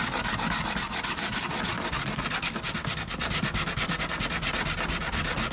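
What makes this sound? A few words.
sandpaper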